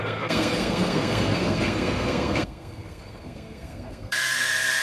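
Metro train noise inside the carriage: a loud rushing rumble that stops abruptly about two and a half seconds in, a quieter stretch, then a loud steady buzzer tone near the end.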